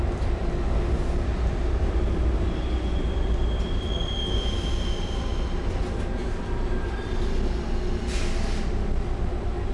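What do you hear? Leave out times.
Hawker Siddeley/UTDC H6 subway car heard from inside while running through the tunnel.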